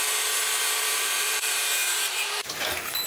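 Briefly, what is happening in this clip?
Handheld angle grinder cutting through metal at a scooter's rear wheel hub: a steady whine with a hiss of the disc on steel.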